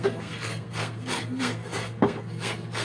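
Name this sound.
handwashing clothes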